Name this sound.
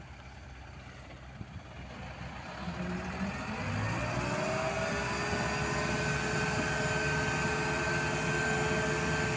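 dump truck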